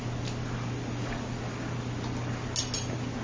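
A steady low electrical hum, with a few faint ticks and a quick metal clink of a spoon, the loudest sound, a little over two seconds in.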